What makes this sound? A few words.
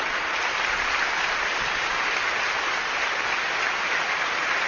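audience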